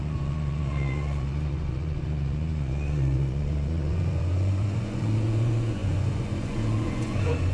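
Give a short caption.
Tractor engine running steadily, its pitch shifting a few times.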